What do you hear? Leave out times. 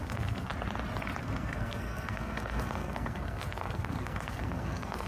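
Rain falling on plants: a dense, irregular patter of sharp drop ticks over a low steady rumble.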